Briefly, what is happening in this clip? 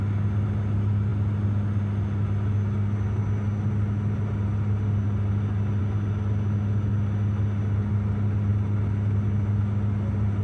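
Steady airliner cabin noise during the descent to land.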